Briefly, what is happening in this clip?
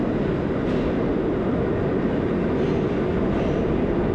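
New York City subway train moving slowly along the far track of an underground station: a steady rumble of wheels and running gear.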